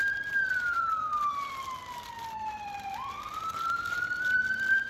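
Emergency vehicle siren in a slow wail, its pitch rising for about two seconds and falling for about two and a half, peaking twice. Faint crinkling of sandwich wrapping paper being unwrapped underneath.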